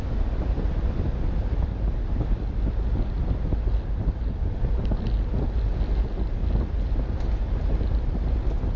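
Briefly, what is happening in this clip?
Wind rushing over the microphone of a camera mounted on the outside of a moving car: a steady, loud rumble, heaviest in the low end, with no let-up.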